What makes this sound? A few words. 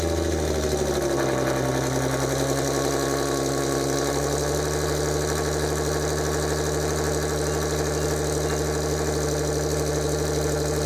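car engine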